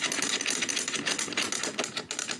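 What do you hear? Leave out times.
Rapid, dense clicking and tapping of hands working at a tom-tom drum's metal rim and tension rods, tightening the rods by hand before tuning with a key.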